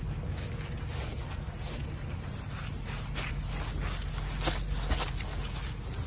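Boot footsteps on a waterlogged, squishy lawn, a handful of soft steps that are most distinct in the second half, over a steady low rumble. The soaked ground is the sign of a French drain that is not carrying water away.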